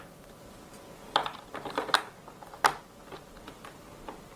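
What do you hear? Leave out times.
Plastic Lego bricks clicking and tapping as they are handled and pressed onto a baseplate: a scatter of small irregular clicks.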